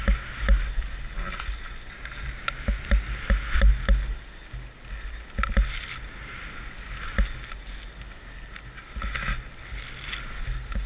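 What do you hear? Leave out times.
Riding fast through deep powder snow: uneven swells of hissing snow spray as the rider turns, over steady wind rumble and frequent knocks on the mounted camera's microphone.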